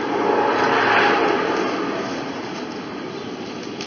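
A passing vehicle: a broad rushing noise that swells about a second in and then slowly fades away.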